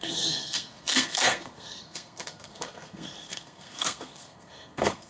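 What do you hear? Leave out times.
Cardboard box and foil wrapper of a cream cheese block being torn open and unwrapped by hand.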